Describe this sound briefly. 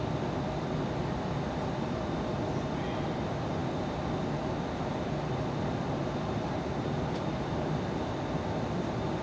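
Steady cabin noise of an Airbus A320 in flight: the rush of air along the fuselage mixed with engine drone, with a faint steady high whine.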